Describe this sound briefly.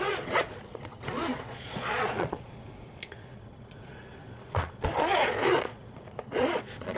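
Zipper of a large zip-around pen case being drawn open in a series of short rasping pulls.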